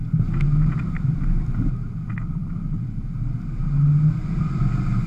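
Off-road 4x4's engine running at low revs as the vehicle crawls over a muddy track, the drone swelling briefly about three and a half seconds in. A few short sharp knocks come about a half and two seconds in.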